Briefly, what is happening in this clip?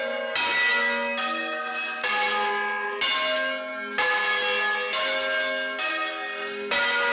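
Several church bells swung by hand-pulled ropes, clanging in a continuous, loud peal.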